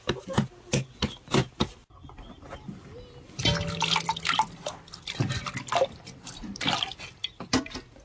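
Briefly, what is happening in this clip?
Water dripping and splashing from wet hands and dough into a metal bowl, with scattered sharp knocks and handling sounds as bread dough is shaped by hand.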